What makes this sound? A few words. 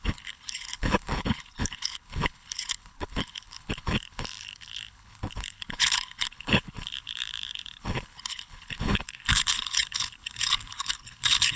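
underwater camera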